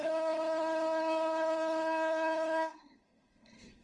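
Football ground siren sounding one long, steady, pitched blast that cuts off about three seconds in, the signal that ends a quarter of play.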